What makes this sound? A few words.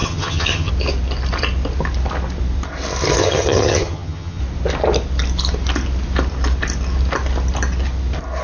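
slurping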